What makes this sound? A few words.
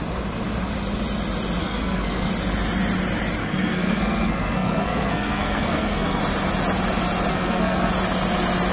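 backhoe loader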